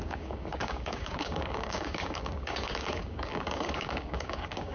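A run of quick, sharp clicks and taps at an uneven pace, several a second, over a low steady hum.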